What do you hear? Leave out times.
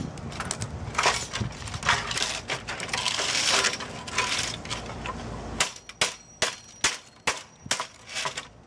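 HP printer being pulled apart by hand: scattered plastic snaps, rattles and clatter of housing and metal parts.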